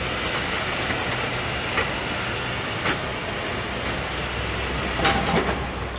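Truck assembly-hall noise: a steady hum and rush of machinery, with a few sharp metallic clicks and knocks from parts being handled, and a short high hiss near the end.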